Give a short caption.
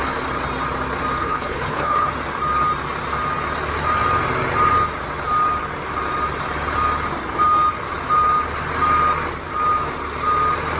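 A truck's reversing alarm beeping steadily at one pitch as a DAF tractor unit backs a 20 ft tank-container trailer, over its diesel engine running.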